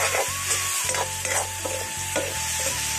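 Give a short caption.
A spatula stirring and scraping chicken and leafy greens around a large iron wok, with the food sizzling in the hot oil. The scrapes come as frequent irregular strokes over a steady sizzle.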